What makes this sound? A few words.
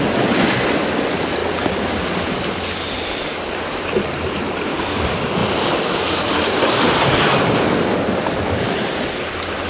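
ocean surf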